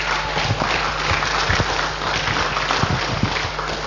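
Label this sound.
applause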